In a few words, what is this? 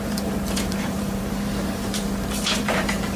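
room tone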